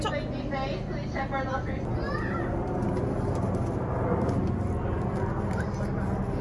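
Outdoor background of indistinct voices over a steady low mechanical hum. The voices fade out about two seconds in, leaving the hum.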